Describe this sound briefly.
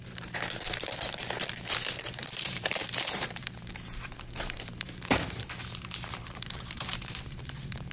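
Crinkling and tearing of packaging being handled and opened, in two busy spells of rustling with quieter handling between.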